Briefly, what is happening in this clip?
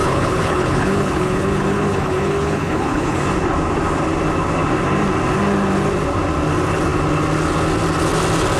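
Dirt late model race car V8 engines running hard at speed, a steady loud drone whose pitch wavers slightly up and down.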